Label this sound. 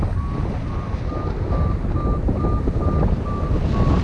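variometer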